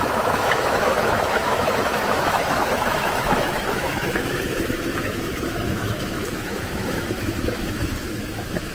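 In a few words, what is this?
creek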